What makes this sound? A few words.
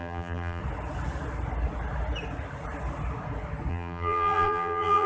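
train horn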